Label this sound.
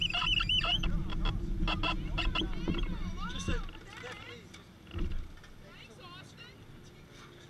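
kart engine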